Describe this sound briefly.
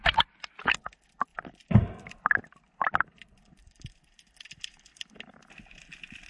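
Underwater sound around a spearfisher's camera.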